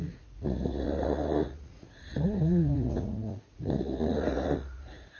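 A sleeping baby of about nine months snoring, a breath about every two seconds; some breaths carry a pitched, wavering snore.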